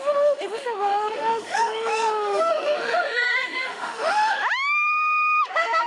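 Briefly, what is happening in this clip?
Several people talking and exclaiming over one another.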